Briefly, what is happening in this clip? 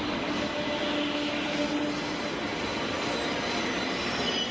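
Two-car light-rail train rolling past along the platform.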